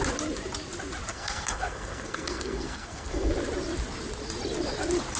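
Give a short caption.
Domestic pigeons cooing, a low wavering warble that runs on and off throughout, with scattered sharp clicks.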